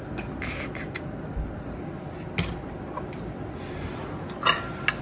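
A few faint clicks and taps of tableware being handled, scattered over a steady low hiss.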